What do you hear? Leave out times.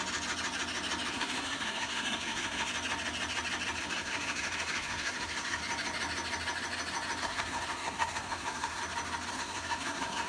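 Homemade drill-powered scroll saw running steadily, its fret blade sawing through thin plywood with a fast, even rasping over the steady whine of the cordless drill that drives it.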